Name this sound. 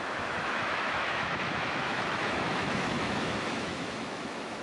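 sea waves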